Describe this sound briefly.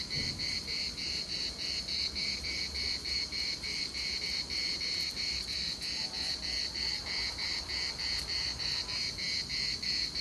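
Insects trilling steadily at a high pitch with a fast, even pulse.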